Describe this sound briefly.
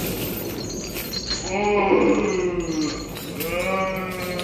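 Long, drawn-out moaning cries that bend and fall in pitch.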